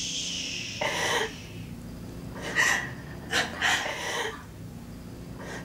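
A person shushing with one long "shhh", followed by a few short, sharp gasps.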